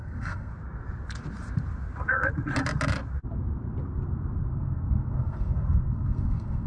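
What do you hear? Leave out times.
Steady low rumble of wind buffeting the microphone on an open boat, with a few brief clicks and handling knocks.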